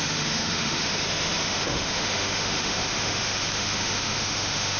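Steady street traffic noise with a low engine hum, and a single sharp click about two seconds in.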